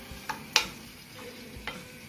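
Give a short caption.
Wooden spoon stirring raw shrimp into a tomato and pepper sauce cooking in a pan on a gas burner, with a faint sizzle and a few light taps of the spoon against the pan.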